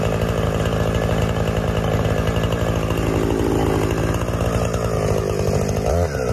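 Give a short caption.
Husqvarna 455 Rancher two-stroke chainsaw running at a steady idle.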